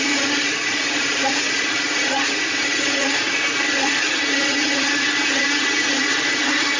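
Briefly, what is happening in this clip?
Electric oscillating cast saw running at high speed, cutting through a green fiberglass leg cast: a steady motor whine with the grinding of the blade on the cast over it. The cutting measures about 75 dB on average.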